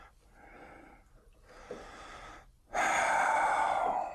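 A person's breathing: a few faint breaths, then a long, heavier exhale about two and a half seconds in.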